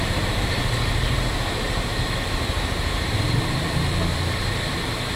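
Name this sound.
ambience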